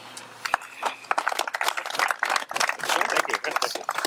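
A small crowd clapping, starting about a second in and running as a dense patter of irregular claps.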